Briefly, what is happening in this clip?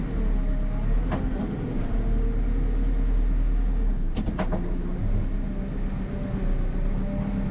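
Diesel engine of a JCB 3CX backhoe loader running steadily, its pitch rising and falling as it works, with a few sharp knocks now and then.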